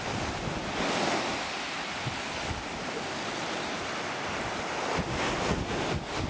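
Small sea waves breaking and washing up a pebble beach, with a hissing wash that swells about a second in. Wind buffets the microphone with low rumbles, mostly in the last couple of seconds.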